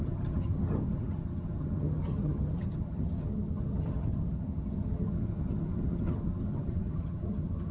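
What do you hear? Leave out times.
A John Deere knuckleboom log loader's diesel engine and hydraulics, heard from inside the cab, running under steady load as the grapple swings pine logs onto a log truck. Scattered knocks and clicks from the logs and the boom sound over the engine's low, steady hum.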